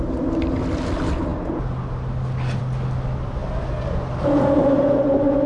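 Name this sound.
vehicle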